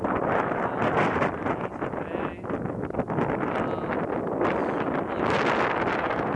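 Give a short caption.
Wind buffeting the camera microphone.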